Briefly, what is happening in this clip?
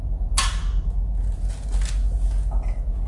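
A steady low hum with a few brief rustles and clicks of something being handled close to the microphone.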